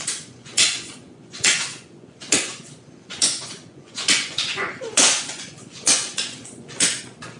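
Playing cards thrown in quick succession striking a foam target on a wall: nine sharp smacks a little under a second apart, each with a short echo.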